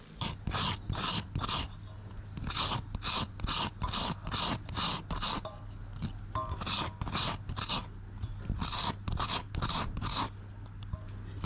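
Fresh coconut flesh being shredded out of a half coconut shell: runs of short rough scraping strokes, about three a second, in groups of four to seven with short pauses between.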